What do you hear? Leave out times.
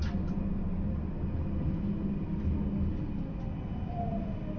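Siemens Combino tram running with a steady hum.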